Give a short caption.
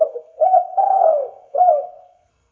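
Spotted dove (tekukur) cooing.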